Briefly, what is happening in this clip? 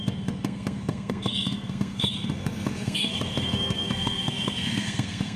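Yamaha RX115's two-stroke single-cylinder engine idling with a rapid, steady beat.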